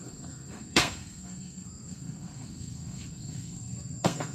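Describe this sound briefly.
Insects droning in two high, steady tones.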